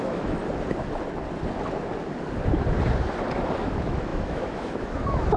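River water flowing, a steady rush, with wind buffeting the microphone in low rumbles, the strongest about two and a half seconds in.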